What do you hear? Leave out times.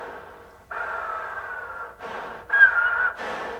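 Trombone sounded with breath alone: about six rushes of air blown through the horn, some long and some short, with a faint thin pitch riding on the air noise.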